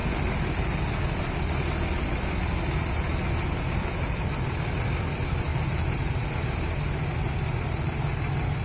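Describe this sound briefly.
Diesel engine of a Balkar combine harvester on a 65 hp Swaraj 963 FE tractor, running steadily while it harvests wheat.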